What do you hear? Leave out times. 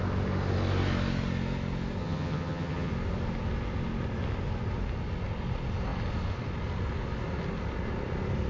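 Steady rushing wind and road noise from riding a bike along a roadside path. Motor vehicles pass on the road now and then, swelling and fading.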